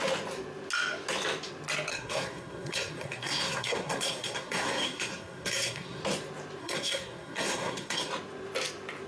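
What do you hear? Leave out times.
Bar spoon stirring ice in a cocktail shaker to chill it.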